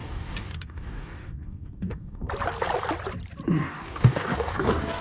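Water splashing as a hooked shark thrashes at the surface beside the boat, starting about two and a half seconds in and lasting a couple of seconds.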